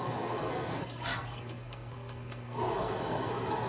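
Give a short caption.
Small homemade CNC lathe threading a cast iron bar at a slow 100 rpm: a steady spindle hum under the scratchy sound of the threading insert taking a light cut.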